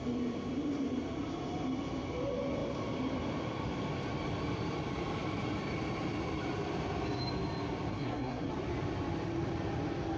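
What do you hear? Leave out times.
Bombardier Talent 2 electric multiple unit running along the platform, its motor hum slowly gliding in pitch over steady running noise, with a few faint brief squeals from the wheels.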